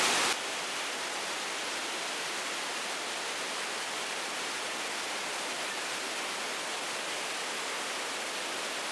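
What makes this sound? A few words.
waterfall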